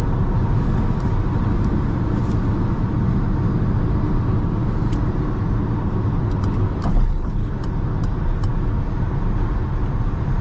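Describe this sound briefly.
Steady road and wind noise inside the cabin of a Peugeot e-2008 electric SUV cruising at motorway speed. There is no engine, only the hum of the tyres on the road and the rush of air around the car.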